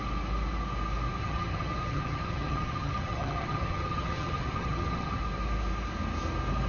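Steady low rumbling hum with a thin steady whine above it, and a few faint ticks near the end.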